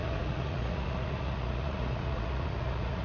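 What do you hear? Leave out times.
Motorcycle engine running steadily under way, its low hum under a constant rushing noise.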